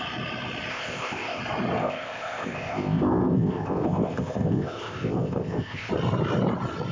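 A JCB 3DX backhoe loader's diesel engine runs as the machine drives close by on tarmac. It is loudest about three seconds in.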